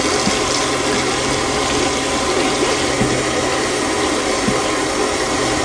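Water running steadily from a garden hose into shallow water, splashing around the mouth of a manatee drinking from it, a constant rush with a low steady hum underneath.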